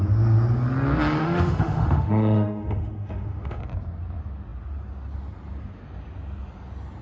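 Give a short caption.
Road traffic at a signalized intersection: a steady rumble of cars, building as a vehicle accelerates away with its engine pitch rising.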